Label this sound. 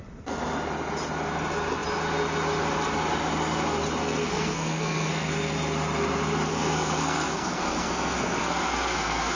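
motor grader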